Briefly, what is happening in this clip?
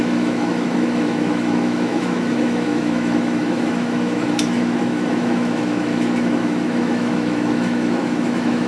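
Metal lathe running steadily during a single-point threading pass, a constant hum with several fixed tones from the motor and gearing.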